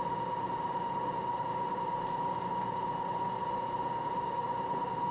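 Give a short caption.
Moore jig borer running with its spindle and tool head spinning freely, not yet cutting: a steady machine whine with one strong even tone.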